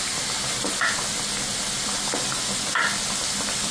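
Mandazi dough pieces deep-frying in hot oil in a pan: a faint steady sizzle with two sharp pops, about two seconds apart, as the oil spits.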